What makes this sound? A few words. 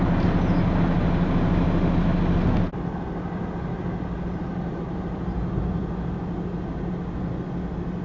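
level crossing alarm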